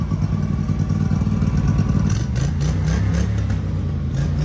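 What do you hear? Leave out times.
Honda GX620 20 hp V-twin engine running through its newly fitted muffler, blipped by hand at the throttle linkage.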